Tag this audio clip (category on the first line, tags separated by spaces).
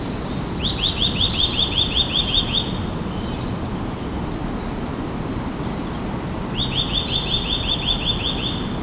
Soundscapes > Nature
natural-soundscape field-recording modified-soundscape sound-installation data-to-sound weather-data Dendrophone phenological-recording nature raspberry-pi